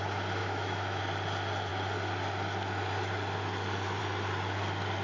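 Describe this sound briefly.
Truck-mounted borewell drilling rig running steadily while boring a well, a constant low engine drone.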